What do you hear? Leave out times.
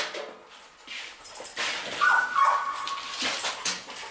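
A dog moving about a workshop.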